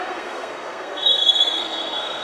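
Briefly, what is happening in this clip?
Indoor futsal arena ambience: crowd murmur from the stands with ball and play sounds on the court.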